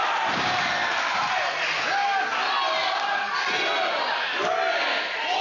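A small crowd of wrestling fans yelling and shouting over one another in a gym hall, many voices at once with no let-up.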